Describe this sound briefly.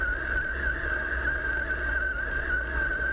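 Electric drive of a radio-controlled monster truck whining as it crawls, a steady high motor-and-gear whine wavering up and down with the throttle.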